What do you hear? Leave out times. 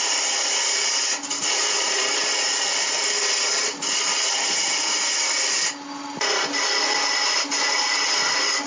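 Wood lathe running while a turning tool cuts into a spinning block of laminated wood: a steady scraping hiss of the cut over the lathe's even whine.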